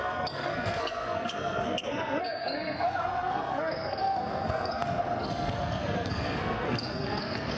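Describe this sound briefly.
Basketball game in a large, echoing gym: a basketball bouncing on the hardwood floor, short high shoe squeaks and players' voices calling out.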